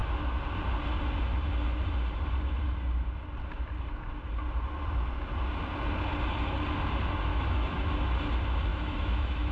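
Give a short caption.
Motorcycle riding heard from an onboard camera: a steady low wind rumble over the engine running at road speed.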